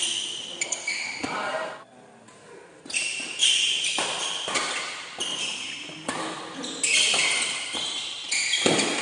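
Badminton doubles rally: several sharp racket strikes on the shuttlecock, the loudest near the end, with the players' footwork on the court, echoing in a large hall.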